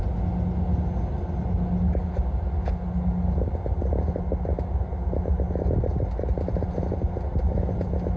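Road and engine noise inside a vehicle cruising on a freeway: a steady low rumble with a constant drone. From about three and a half seconds in, a run of rapid, irregular light ticks joins it.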